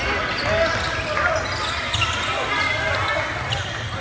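A basketball dribbled on a hardwood gym floor during play, with voices of players and spectators in the echoing gym behind it.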